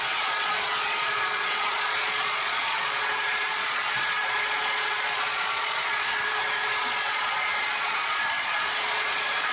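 John Frieda Salon Style 1.5-inch hot air brush running on a steady blast of air, with a constant motor hum under the whoosh.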